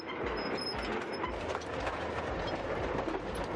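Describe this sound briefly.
A heavy vehicle running, with a continuous rapid metallic clatter and a steady low engine hum.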